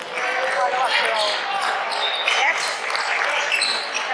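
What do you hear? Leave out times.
Basketball game play on a hardwood court: the ball bouncing and other short knocks, mixed with indistinct voices of players and spectators, echoing in a large hall.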